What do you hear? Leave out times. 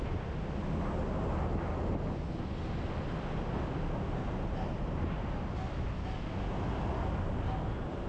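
Steady road noise of a car driving on wet roads: tyre hiss over a low engine and road rumble.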